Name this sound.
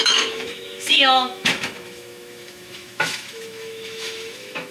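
kitchenware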